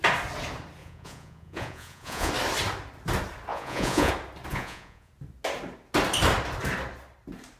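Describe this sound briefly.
Metal drywall taping knife scraping and knocking against a mud pan and the wall, in a run of short scrapes with sharp clacks between them.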